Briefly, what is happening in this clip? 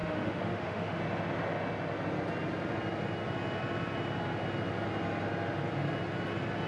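Class 55 Deltic locomotive's twin Napier Deltic two-stroke diesel engines running under way, heard in the cab together with wheel and track noise.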